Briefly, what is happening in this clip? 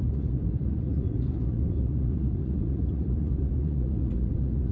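Steady, loud low rumble of an Airbus A320neo's engines and rushing air heard from inside the passenger cabin during the climb after takeoff, with a faint steady hum and a few light clicks.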